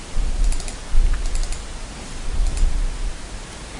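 Computer mouse clicking in several short groups of quick clicks, double-clicks among them, as folders and a log file are opened.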